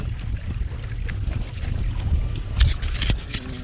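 Wind buffeting the microphone, a steady low rumble, with a quick cluster of sharp clicks and knocks about three seconds in.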